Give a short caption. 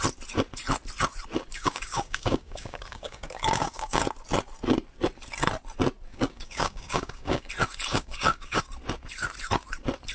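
Clear ice being bitten and chewed, a continuous run of sharp crunches and cracks, picked up close to the mouth by a clip-on microphone.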